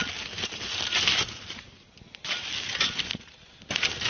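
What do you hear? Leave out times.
Burning logs and embers being knocked and pushed together into a heap: sharp knocks and glassy clinks of charred wood, with stretches of crunching and crumbling as the embers shift and collapse.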